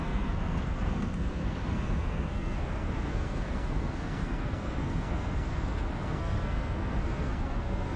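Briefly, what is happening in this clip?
Steady engine drone and tyre and road noise inside the cab of a Scania V8 lorry driving along a motorway.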